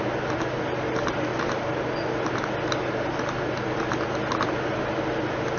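Irregular clicking of a computer keyboard and mouse buttons, a dozen or more short clicks, over a steady low hum.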